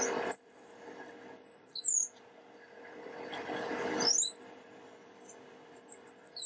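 Long 5/32-inch drill bit, held by hand, boring into a wooden pen blank spinning on a wood lathe: a rough cutting noise that turns into a high-pitched squeal, twice, each time stopping suddenly as the bit is backed out to clear the chips.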